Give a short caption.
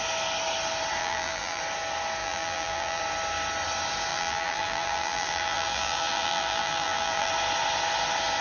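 Hair dryer running steadily, a constant hum with a few fixed tones over the rush of air.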